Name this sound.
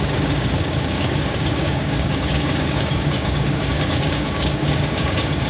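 engine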